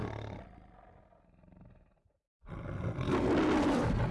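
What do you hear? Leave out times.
A man imitating the MGM lion's roar with his voice: two long roars.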